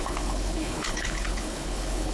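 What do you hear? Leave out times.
Typing on a computer keyboard.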